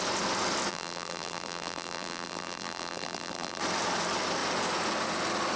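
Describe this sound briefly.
An engine running steadily with a constant drone.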